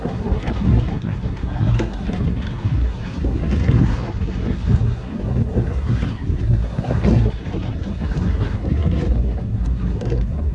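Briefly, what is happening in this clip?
Wind buffeting the microphone, with sea water sloshing and splashing against the hull of a small outrigger boat: a loud, uneven rushing noise.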